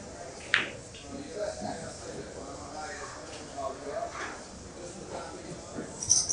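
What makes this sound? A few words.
billiard balls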